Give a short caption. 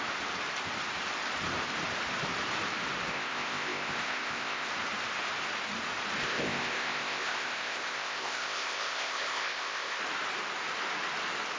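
Heavy rain pouring down in a steady, dense hiss.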